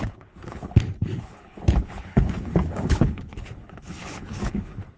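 Irregular thuds and knocks of a cardboard box being jostled, heard from inside the box as it is moved.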